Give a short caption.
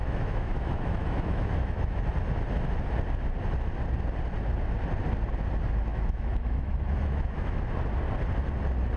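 Audi TT-S's turbocharged four-cylinder engine and exhaust heard from outside the car.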